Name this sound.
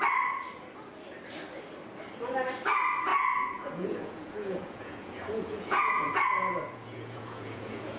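dog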